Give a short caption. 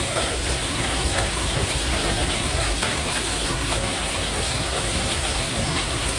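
Heavy rain drumming steadily on a covered porch roof.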